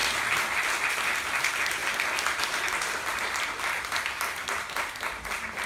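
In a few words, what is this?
audience applause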